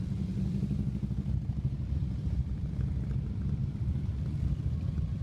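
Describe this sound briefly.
A procession of Harley-Davidson motorcycles riding slowly past one after another, their V-twin engines making a loud, steady low rumble.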